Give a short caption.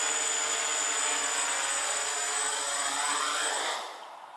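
Gaui 330X-S quadcopter's four electric motors and propellers buzzing, with a steady high whine over them. The sound grows louder as it comes in close and hovers low over the grass, and its pitch wavers up and down as the throttle is adjusted.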